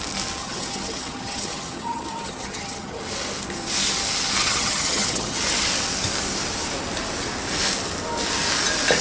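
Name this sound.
griddle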